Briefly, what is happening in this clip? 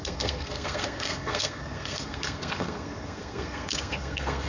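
Cotton swab scrubbing across a wet paper banknote in short scratchy strokes, with a few sharp clicks.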